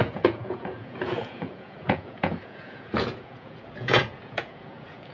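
Clicks, knocks and rattles of an inverter circuit board with its wires and metal panel being handled, turned over and set down on a tabletop: about eight separate knocks, the loudest about three and a half seconds in.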